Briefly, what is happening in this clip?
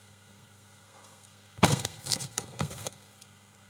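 Handling noise from stage equipment.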